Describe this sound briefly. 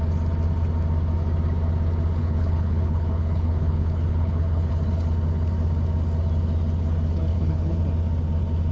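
A steady low mechanical drone, like an engine running at idle, with a few faint steady higher tones over it and no change in level.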